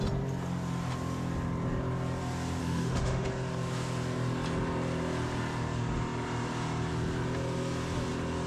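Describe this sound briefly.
Boat's outboard motor running steadily at speed, with wind and water hiss.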